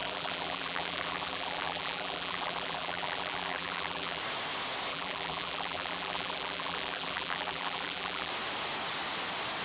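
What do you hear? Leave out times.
Heavy rain and hail pelting down in strong wind: a loud, steady rush of noise.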